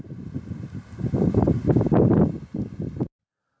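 Wind buffeting the microphone outdoors: a loud, gusting rumble that swells in the middle and cuts off suddenly a little after three seconds in.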